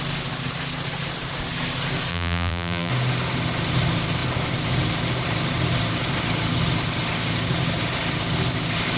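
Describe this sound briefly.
A petrol pressure washer engine running steadily under load.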